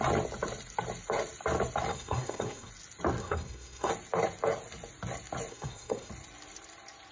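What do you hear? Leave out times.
Chopped garlic and cumin seeds sizzling in hot oil in a frying pan as the tempering roasts.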